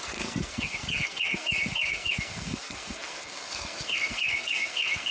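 A songbird singing two faint phrases of clear, down-slurred whistled notes, each phrase five or six notes at about three a second, the first about half a second in and the second about three and a half seconds in. Soft low thumps run underneath.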